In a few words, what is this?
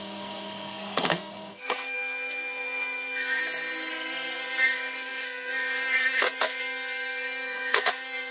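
hum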